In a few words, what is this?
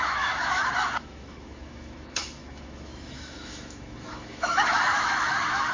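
bird flock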